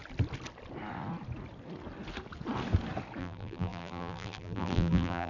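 A small boat being worked through fallen trees: water splashing and sloshing around the hull, with scattered knocks and thumps against the boat.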